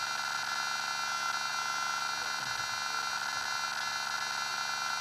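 Steady electrical whine and buzz made of several fixed tones, the strongest high-pitched, unchanging throughout, typical of electrical interference on a small camera's microphone.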